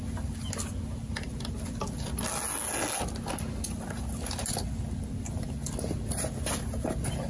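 Metal zipper on a vintage Coach leather crossbody bag being run in one quick pull, under a second long, about two seconds in. Faint rustles of the leather being handled and small clicks from the hardware come before and after.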